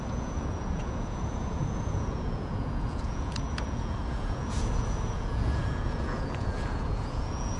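Street ambience: a steady low rumble of passing traffic, with a faint high whine that wavers in pitch and a few light clicks about three to four seconds in.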